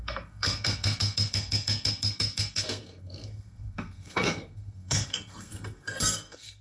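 A hammer taps quickly and lightly on metal, about nine blows a second for two seconds, each with a short ringing tone. A few single harder blows follow. The work is on a part of a Shimano Nexus 7-speed gear hub clamped in a bench vise.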